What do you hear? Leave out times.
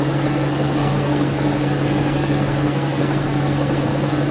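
Steady low hum inside the cabin of an Alexander Dennis Enviro 300 single-decker bus, its diesel engine idling while stopped.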